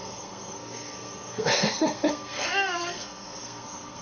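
A few sharp knocks about two seconds in, from the baby handling the wooden kitchen cabinet doors. Just after them, the baby gives a short babbling vocalization that wavers in pitch.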